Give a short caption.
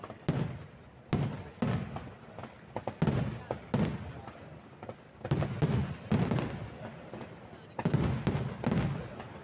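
Aerial fireworks display.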